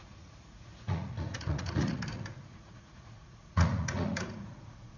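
Two loud thumps about three seconds apart, each trailed by a short clatter that dies away within a second, over a low steady hum.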